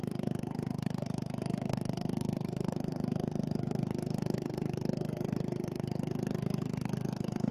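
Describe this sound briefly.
Riding lawn mower engine running steadily as the mower drives through shallow water, its front wheels splashing.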